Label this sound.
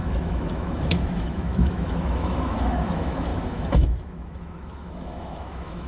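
car door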